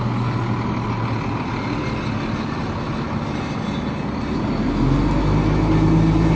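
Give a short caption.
Engine of a large motor vehicle, such as a truck, running steadily.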